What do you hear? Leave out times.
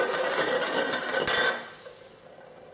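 Empty aluminium soda can rolling across a tabletop, drawn by the static charge on a nearby balloon.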